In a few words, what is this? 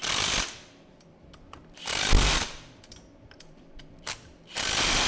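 impact wrench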